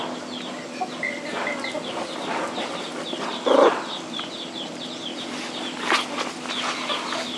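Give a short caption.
Chickens clucking.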